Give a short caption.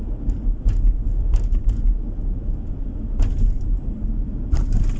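Car driving on a country road, heard from inside the cabin: a steady low rumble of engine and tyres on asphalt, with frequent irregular light clicks and rattles.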